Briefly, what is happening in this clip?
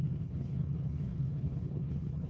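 A car driving along an unpaved dirt road, heard from inside the cabin: a steady low rumble of the engine and tyres on the rough surface.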